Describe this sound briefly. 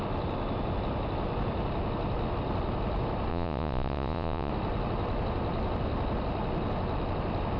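Detroit Diesel Series 60 12.7-litre inline-six diesel running loud and steady, with no rise or fall in engine speed.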